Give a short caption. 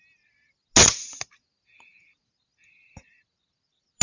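Three rifle shots fired at a coyote.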